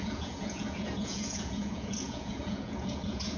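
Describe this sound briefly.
Fire truck engine running steadily at the fire scene.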